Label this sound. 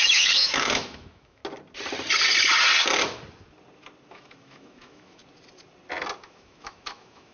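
impact driver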